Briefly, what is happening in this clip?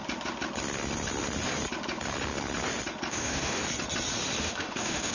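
Belt-driven abrasive grinding wheel grinding the teeth of a long saw blade: a harsh grinding hiss that breaks off and starts again over and over as the blade is moved from tooth to tooth.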